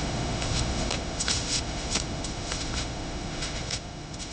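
Magic: The Gathering trading cards being handled and laid one by one onto a pile: a series of light, sharp card clicks and slides, with one louder snap near the end.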